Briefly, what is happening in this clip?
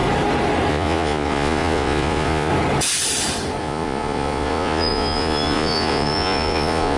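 GE-built CC202 diesel-electric locomotive running under power as it passes, hauling tank wagons: a steady low engine drone over the rumble of wheels on rail.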